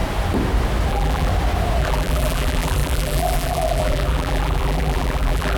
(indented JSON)
{
  "title": "劉澳鶯山宮, Jinsha Township - Birds singing",
  "date": "2014-11-03 11:18:00",
  "description": "Birds singing, next to the temple\nZoom H2n MS+XY",
  "latitude": "24.49",
  "longitude": "118.39",
  "altitude": "6",
  "timezone": "Asia/Taipei"
}